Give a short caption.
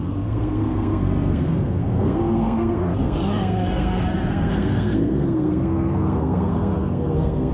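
Dirt bike engine revving up and down continuously while riding a supercross track, its pitch rising and falling with the throttle.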